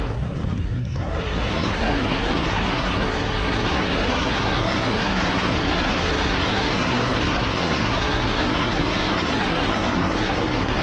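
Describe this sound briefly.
Loud, steady wind noise buffeting the microphone of a skier's camera at racing speed, mixed with the hiss of skis running over groomed snow.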